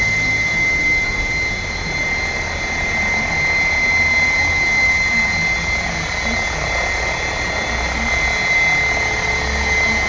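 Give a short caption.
Assault 700 electric RC helicopter in steady flight: a constant high whine over a low rotor hum, running evenly with no change in speed.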